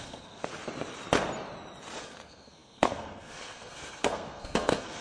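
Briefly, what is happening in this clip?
Fireworks display.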